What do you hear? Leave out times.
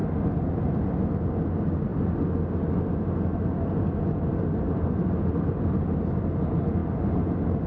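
Steady cabin noise of an Airbus A320 airliner in cruise, heard from a seat beside the wing: an even drone of jet engines and airflow, with a faint steady hum.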